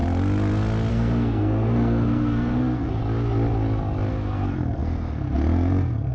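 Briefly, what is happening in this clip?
Dirt bike engine running under load on a climb, its pitch rising and falling again and again with the throttle.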